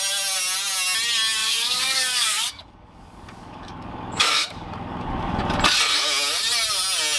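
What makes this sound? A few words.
power tool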